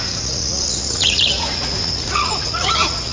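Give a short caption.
Wood stork chicks in the nesting colony squawking with begging calls, a chorus of overlapping nasal, bleating cries that their hunger drives.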